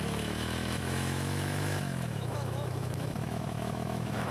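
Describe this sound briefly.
Small motorcycle engine running under way with several people aboard.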